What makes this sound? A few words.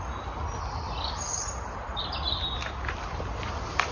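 outdoor ambience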